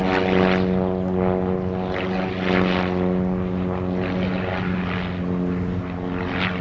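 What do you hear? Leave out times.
Propeller-driven light aircraft's piston engine droning steadily in flight.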